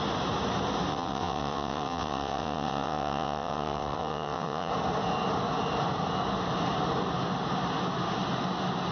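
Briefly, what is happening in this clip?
Muni Metro light rail train in an underground station: a steady rumble and hum.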